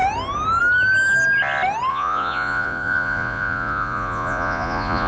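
Police car siren in a slow wail: two long rising-and-falling wails, each opening with a short blast, with road noise from the passing car swelling near the end.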